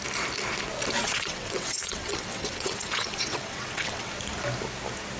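Close-miked mouth sounds of chewing a last mouthful of saucy seafood: soft wet smacks and small clicks at irregular intervals. In the second half, a quieter sip through a straw.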